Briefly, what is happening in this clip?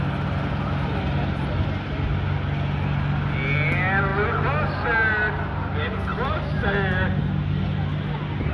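School bus engines running around a figure-eight track, a steady low drone that rises and falls in pitch as the buses speed up and slow down.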